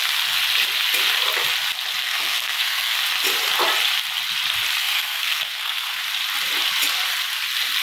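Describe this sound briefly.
Sliced potato and onion sizzling in hot oil in a wok, stirred with a metal spatula that scrapes and knocks against the pan now and then.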